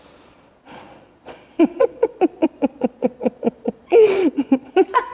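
A woman laughing in quick breathy bursts, about five a second, starting about one and a half seconds in after near silence.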